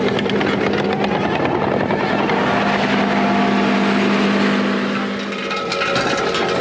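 A skid steer's engine runs steadily under load while its Ruckus Rake power rake spins its drum through loose dirt, with stones and clods rattling and ticking against it. About six seconds in the engine note dips briefly and then changes pitch.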